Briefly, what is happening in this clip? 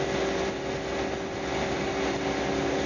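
Engine of a hydraulic thruster's power unit running at steady speed with an even hum, over the hiss of the propeller wash churning the water.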